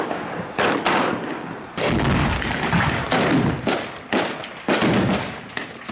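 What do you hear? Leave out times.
Gunfire and explosive charges going off in a military live-fire exercise.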